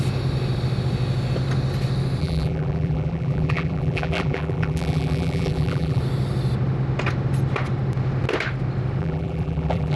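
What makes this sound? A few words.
grinder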